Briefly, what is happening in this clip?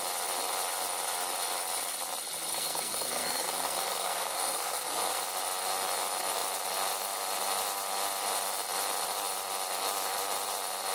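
Small motor scooter engine buzzing steadily on the move, its pitch rising and falling several times with the throttle, over a constant rush of wind and tyre noise on gravel.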